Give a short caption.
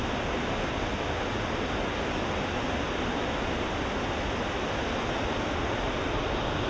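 Rushing water of a headwater mountain stream: a steady, unbroken roar of water over rocks.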